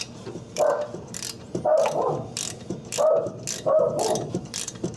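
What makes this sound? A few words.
ratchet wrench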